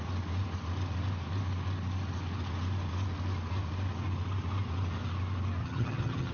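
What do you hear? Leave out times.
A drag car's engine idling steadily with a low, even rumble, under crowd voices.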